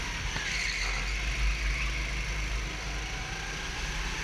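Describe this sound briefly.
Racing go-kart engine heard from on board at full race pace, its pitch repeatedly rising and falling as the kart accelerates and slows through the corners.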